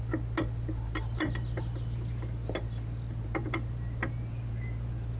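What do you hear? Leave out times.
Steel spanners clinking and tapping irregularly against the cooling-fan hub of a Land Rover Defender TD5 engine as the special TD5 fan spanners are fitted to undo the fan.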